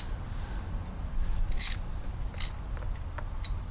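Socket wrench loosening a 13 mm bolt on a Husqvarna FE350S engine casing: a few sharp metal clicks, spread irregularly, the loudest about one and a half seconds in.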